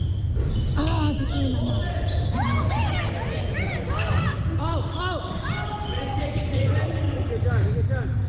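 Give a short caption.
Basketballs bouncing on a hardwood gym floor during play, with repeated short thuds throughout in a large, echoing hall. Voices of players and spectators run alongside.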